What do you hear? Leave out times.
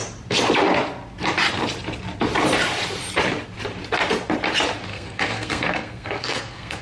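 Polystyrene foam packing and a cardboard box being handled: irregular rubbing and scraping.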